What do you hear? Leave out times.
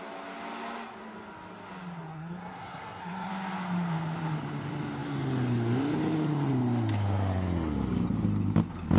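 Peugeot 206 rally car on a gravel stage, its engine revving hard as it approaches and passes close by, the pitch climbing and dropping sharply again and again with the gear changes. A few sharp cracks come as it goes past.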